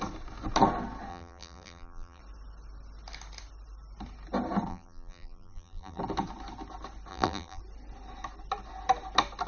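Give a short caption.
Irregular light clicks and taps of hands working rubber loom bands onto the plastic pegs of a Rainbow Loom.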